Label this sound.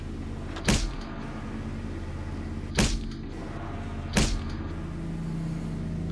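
drone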